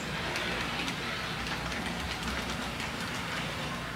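HO scale model train running on sectional track, its wheels rolling with a steady rush and many small clicks over the rail joints, easing off slightly near the end as it moves away.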